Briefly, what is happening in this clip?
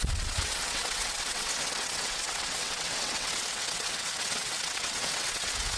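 Plov sizzling and crackling in a cast-iron kazan as its last liquid boils off into the rice. The sound is a steady, even crackle.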